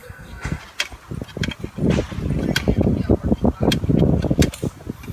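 Irregular knocking, rubbing and clattering from hands and tools working on the car's engine parts, with a few sharp metallic clicks. It is loudest in the middle stretch.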